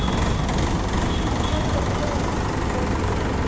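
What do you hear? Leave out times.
Forklift engine running steadily as it lifts a heavy crated tractor off a truck bed.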